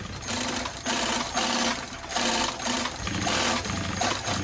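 Industrial sewing machines stitching fast in short bursts, the motor starting and stopping about once a second.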